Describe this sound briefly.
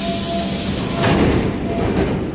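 Berlin U-Bahn F-type train's doors closing.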